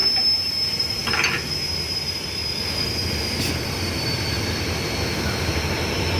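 Compressed air hissing out of an air compressor tank at the check valve, a steady high whistle over the rush that sinks slightly in pitch as the tank empties. A light click about three and a half seconds in.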